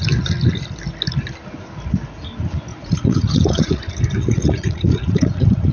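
Rose sharbat poured in a thin stream into glass tumblers, splashing and gurgling as each glass fills; it moves from one glass to a second and gets louder from about halfway.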